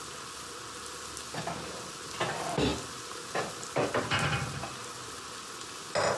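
Chopped onions sizzling softly in oil in a small pan over a gas flame, being sweated to soften them. Several sharp knocks and clatters of kitchenware cut across it, the loudest about two and a half seconds in and a group near the end.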